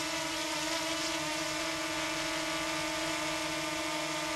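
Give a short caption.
DJI Mini 4K drone hovering, its four propellers giving a steady whine made of several held tones. The noise was measured at about 77 dB, quieter than the Neo, HoverAir X1 and Avata drones it is compared with.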